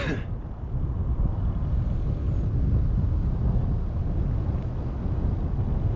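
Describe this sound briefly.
Wind buffeting the microphone of a moving bicycle-mounted camera: a steady low rumble.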